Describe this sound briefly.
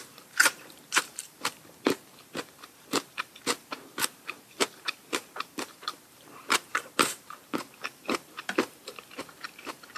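A person chewing crunchy green papaya salad (som tam) close to the microphone.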